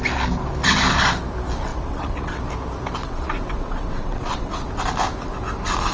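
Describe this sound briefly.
Thin foam glider pieces rubbing and scraping against each other as they are handled and slid into their slots, in short, irregular scratchy strokes.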